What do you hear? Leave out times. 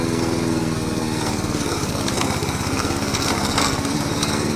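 Petrol walk-behind rotary lawn mower running under load through tall, thick grass, its engine note dipping and recovering as it labours in the heavy cut.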